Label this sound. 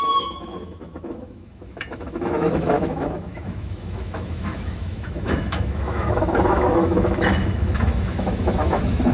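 steam whistle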